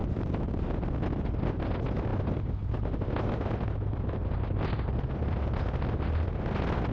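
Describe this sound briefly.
Wind rushing over the microphone on a moving trike at road speed, over the steady running of the trike's engine. The sound is loud and continuous, with a heavy low rumble.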